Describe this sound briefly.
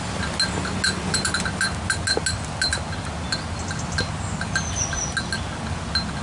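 Small bell on a goat's collar clinking irregularly as the goat walks.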